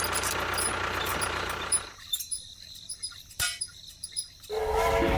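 Toy tractor's engine sound running steadily, stopping about one and a half seconds in. A few light clicks follow, and a louder mechanical sound with a steady tone starts about four and a half seconds in.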